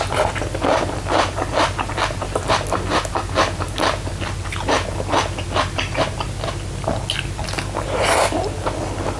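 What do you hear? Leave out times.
Close-miked eating sounds: irregular chewing, crunching and wet mouth clicks as rice and kadhi curry are eaten by hand.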